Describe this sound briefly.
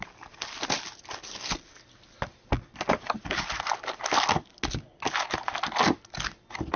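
Wrapping of a hobby box of hockey cards and its foil packs being torn open and crinkled by hand, in uneven rustling spurts with a few small clicks.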